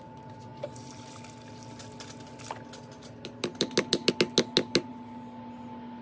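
A quick run of about ten sharp knocks over a second and a half, about three and a half seconds in, as a plastic landscape-light ground stake is knocked down into wet gravel ground. A steady low hum runs underneath.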